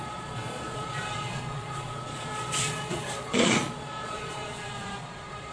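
A steel wok set down on a gas stove with a clank, then a steady hum broken by a few short knocks and clatters of kitchenware.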